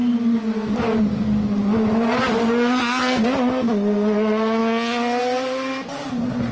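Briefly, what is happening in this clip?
Hillclimb sports prototype race cars accelerating past one after another, each engine revving hard and climbing in pitch through the gears, dropping back briefly at each upshift. About four cars go by in turn.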